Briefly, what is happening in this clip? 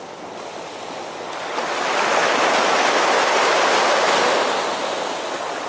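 Small waves breaking and washing up a sandy beach among rocks.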